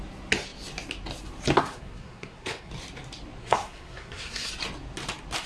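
Handling of a ZTTO Ice Tech bicycle disc brake rotor and its packaging on a table: four sharp clacks about a second apart, then plastic packaging rustling near the end.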